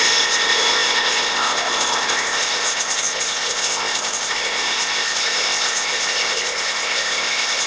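Pile-driving hammer running continuously on a pile, a steady machine noise with a constant hum and no separate blows.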